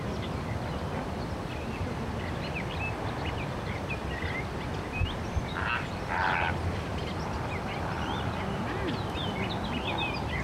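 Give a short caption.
A flock of water birds calling: a dense, steady chatter of many short overlapping calls.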